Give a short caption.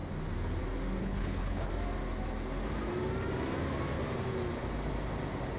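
Volvo Olympian double-decker bus driving, heard from inside the passenger saloon.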